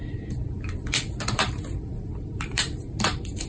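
About four short, sharp plastic clicks: caps being snapped back onto felt-tip markers, with the loudest click a little over half a second in and another about two and a half seconds in.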